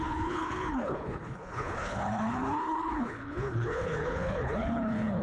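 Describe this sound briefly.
Impulse RC Alien 6S FPV quadcopter's brushless motors whining, the pitch rising and falling constantly with the throttle.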